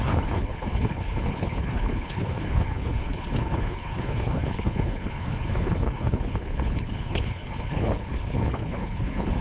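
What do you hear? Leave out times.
A vehicle moving at speed, its steady rumble mixed with heavy wind buffeting the microphone.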